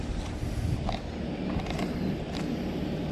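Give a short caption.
A knife cutting through a sheepshead's tough scales and rib cage while filleting, heard as scattered sharp clicks and crunches. Under it runs a steady low mechanical hum, and there are a few short high chirps.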